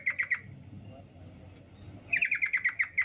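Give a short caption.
Female yellow-vented bulbul (trucukan) calling to a male.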